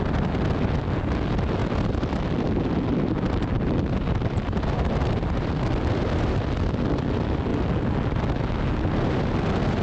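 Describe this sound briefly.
Honda CRF450RL's single-cylinder four-stroke engine running hard at speed, with heavy wind noise on the microphone.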